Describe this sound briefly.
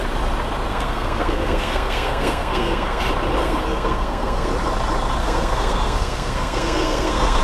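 Semi-truck's diesel engine running steadily at low speed, with tyre noise on slushy, snowy pavement, heard from inside the cab.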